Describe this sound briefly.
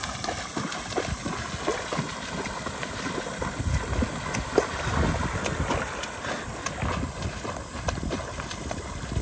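Splashing and sloshing of shallow river water as children wade through it, with distant voices.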